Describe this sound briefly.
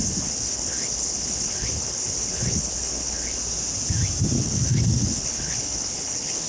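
Tsukutsuku-boshi cicada (Meimuna opalifera) singing: a steady high buzz.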